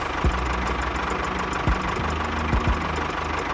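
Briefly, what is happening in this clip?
A tractor-style engine running steadily, with a few low thumps, as the miniature tractor pulls its loaded trailer.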